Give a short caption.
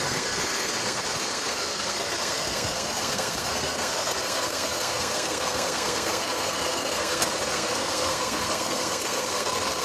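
Electric drill driving a homemade grain crusher as grain feeds through it: a steady motor whine over the rattle of grain being crushed, with a few sharp clicks.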